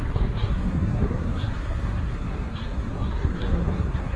Taitung Forest Park, Taiwan - Fighter flight traveling through
Fighter flight traveling through, Binaural recordings, Zoom H4n+ Soundman OKM II ( SoundMap20140117- 7)